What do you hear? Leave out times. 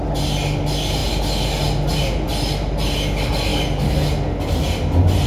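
Inside an MTR Q-Train metro car running on the line: a steady rumble of wheels on rail and a low motor hum.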